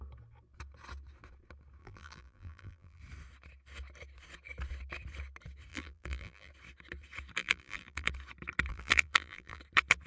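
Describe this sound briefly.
A bicycle rolling over bumpy dirt, heard through a handlebar-mounted camera: a steady low rumble of wind and vibration, with knocks from the bike.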